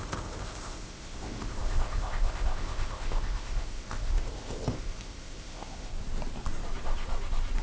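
Graphite pencil scratching faintly on drawing paper in short, uneven strokes, with one light tick about five seconds in.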